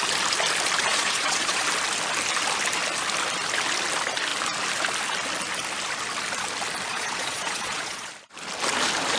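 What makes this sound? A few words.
stream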